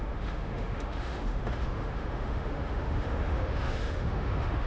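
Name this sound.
vehicle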